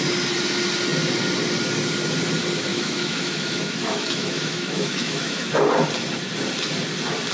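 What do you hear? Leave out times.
Preco CNC laser cutting system running: a steady hiss of moving air over a constant hum.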